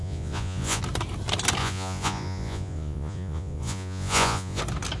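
Scattered clicks and rattles of boxed cosmetics and plastic packaging being handled, a few sharper ones about one and a half seconds in and again near the end, over a steady low store hum.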